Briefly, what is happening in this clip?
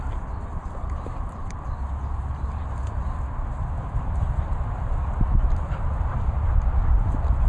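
Dogs running and playing on grass, their paws thudding on the turf, over a low rumble of wind on the microphone.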